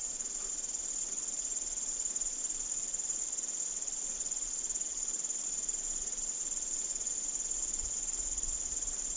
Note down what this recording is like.
Grasshoppers chirping late in the evening in a suburban garden. Recorded with Olympus LS-10.